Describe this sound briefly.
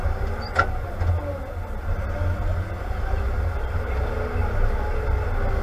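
A John Deere tractor's diesel engine running steadily as it drives slowly, heard from inside the cab as a low rumble.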